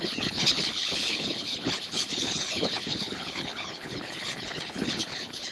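A large flock of gulls calling, many high calls overlapping without a break, over a low rumble.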